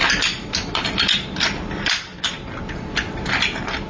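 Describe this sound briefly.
Toy train set clicking and rattling mechanically.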